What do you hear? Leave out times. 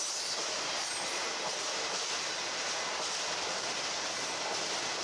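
Freight cars of a Union Pacific manifest train rolling steadily past at a grade crossing: the continuous, loud noise of steel wheels running on the rails.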